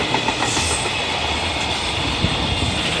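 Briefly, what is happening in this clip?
A JR Freight EF210 electric locomotive hauling a container freight train through a station without stopping.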